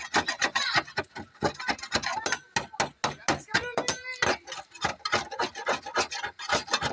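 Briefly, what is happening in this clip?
Metal scraper blade chipping and scraping thick body filler off a car body panel in rapid, repeated strokes. The filler was laid on thick over a dent that was never beaten out.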